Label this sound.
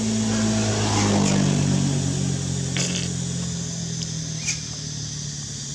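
motor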